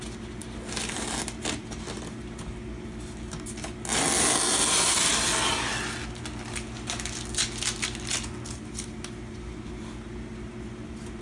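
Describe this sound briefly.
A knife cutting and scraping along the packing tape that seals a styrofoam shipping box.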